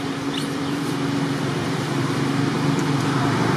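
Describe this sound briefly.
Road vehicle passing.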